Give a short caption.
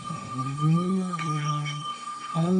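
Singing bowl held at one steady ringing tone by a stick rubbed around its rim, under a man's low wordless humming in short phrases that slide up and down in pitch.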